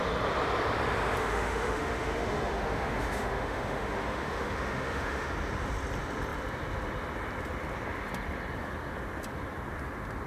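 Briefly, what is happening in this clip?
Airbus A380 jet engines (Rolls-Royce Trent 900) running as the airliner taxis.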